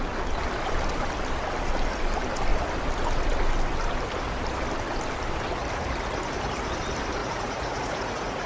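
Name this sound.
aquarium water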